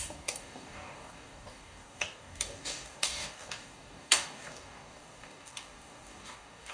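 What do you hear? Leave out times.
A metal spoon clicking and scraping against a plate of curry at irregular intervals, with soft eating sounds.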